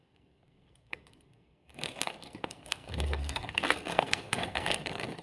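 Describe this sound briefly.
Foil-lined snack packet of potato rings crinkling and rustling as hands handle and shake it, in bursts with short pauses.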